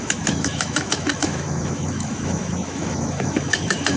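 Quick runs of sharp metal taps from a hand tool worked against the old AC compressor, about six a second, in two bursts, the second starting near the end. The tapping sets up vibration to break a stuck fastener loose.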